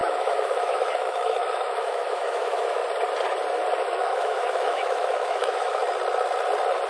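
Diesel engines of a JCB 3DX backhoe loader and a Massey Ferguson tractor running steadily while the backhoe loads soil into the tractor trolley, with a light knock about five and a half seconds in.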